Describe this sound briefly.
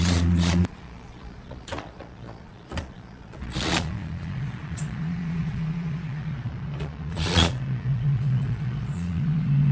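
A small motor hums in two long stretches, each starting and stopping abruptly.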